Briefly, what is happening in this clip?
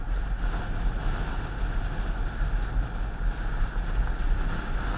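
Steady wind noise buffeting the microphone.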